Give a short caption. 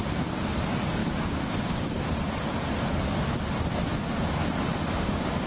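Heavy storm waves breaking against stone sea ramparts, a loud, unbroken wash of surf, with wind buffeting the microphone.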